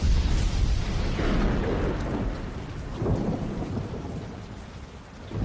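Thunderstorm soundtrack played through the Asus ROG Strix Scar laptop's speakers: steady heavy rain with deep rolling thunder. The thunder swells several times, eases off and rolls in again near the end.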